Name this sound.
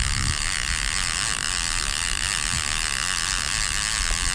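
fishing reel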